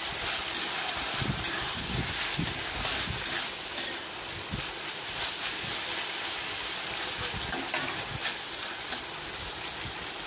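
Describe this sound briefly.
Kochur loti frying and sizzling in a metal kadai while a spatula stirs it, with scattered knocks and scrapes of the spatula against the pan.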